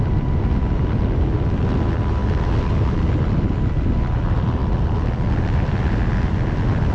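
MH-60 Jayhawk helicopter in a hover, its rotor and turbine engines giving a steady noise heard from the open cabin door, with wind on the microphone and a faint steady whine.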